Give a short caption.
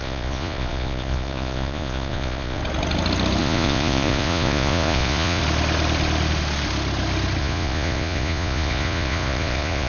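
Single-engine light airplane's piston engine and propeller running at low taxi power.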